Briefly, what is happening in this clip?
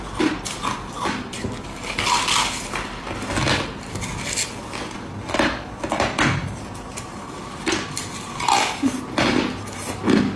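Close-up crunching of crushed ice being chewed.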